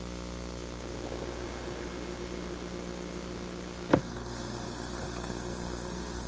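Steady electrical hum and hiss of an old VHS camcorder recording, with one sharp click about three and a half seconds in.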